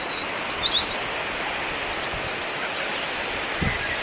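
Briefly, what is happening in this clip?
Open-field ambience.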